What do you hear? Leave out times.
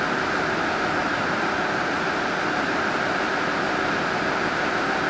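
An Ise Railway Ise-III type diesel railcar standing at the platform with its diesel engine idling.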